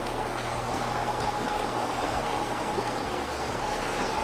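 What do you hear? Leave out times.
Steady rush of water flowing through a river dam spillway, an even noise with no rise or fall, with a faint steady whine underneath.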